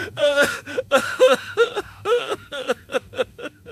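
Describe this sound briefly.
A person's wordless vocal sounds.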